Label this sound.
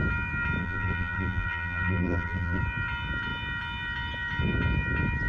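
train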